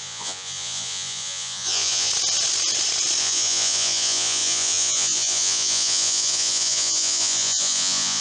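Portable band sawmill powered by a small petrol engine: the engine runs, and about two seconds in it comes up to speed and the band blade cuts into the wooden beam with a steady high hiss over the engine's drone.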